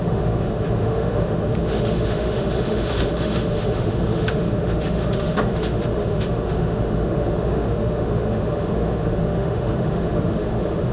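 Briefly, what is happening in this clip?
A steady low rumbling hum throughout.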